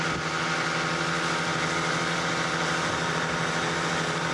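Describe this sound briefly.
Outboard motor running steadily at speed, pushing a small boat along, with the rush of water and wind over the boat.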